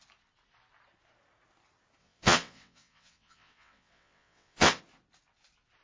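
Shotgun fired twice, about two and a half seconds apart, with the ringing tail of a previous shot at the very start. A few faint clicks and knocks follow each shot.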